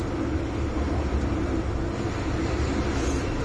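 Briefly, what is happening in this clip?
Inside an MTR M-Train running through a tunnel: a steady, loud rumble of the wheels on the rails with the electric traction motors humming.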